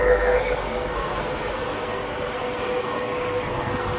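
Steady mechanical hum of factory air-treatment machinery, a fan or blower drone with one constant tone running through it.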